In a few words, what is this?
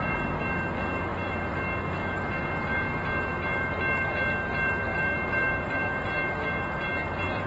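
train horn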